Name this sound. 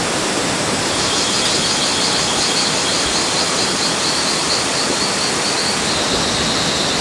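ambience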